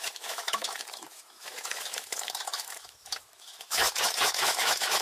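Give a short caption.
River snail shells clicking against each other and a stainless steel bowl as they are mixed by hand.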